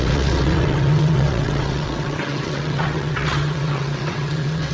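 A motor running with a steady low hum that slowly gets quieter, with a few faint clicks about halfway through.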